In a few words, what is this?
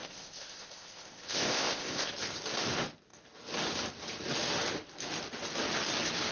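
plastic bag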